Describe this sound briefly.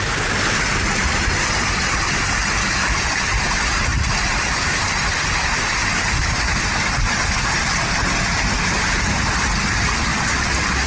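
Shallow stream running over and below a low concrete weir: a steady rush of water, with a few brief low bumps.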